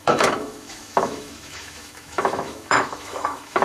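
A ceramic bowl knocking and clinking against a nonstick pan while a silicone spatula scrapes raw chicken strips out of it: about five sharp knocks, the loudest near the start and about three seconds in.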